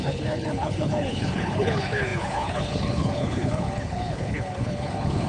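Several people's voices talking and calling over one another, with no single clear speaker, over a steady low rumble that may be from vehicles moving across the ground.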